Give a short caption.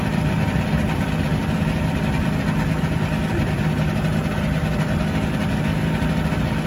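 Microlight trike's engine idling steadily, heard from the pilot's seat, with a constant low hum that stays even throughout.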